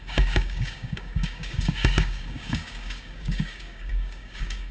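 Irregular light clicks and knocks, a few a second: an airsoft player's footsteps and gear shifting as he moves through a plywood arena.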